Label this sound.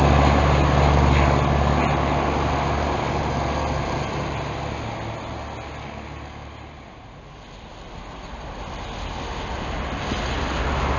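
bus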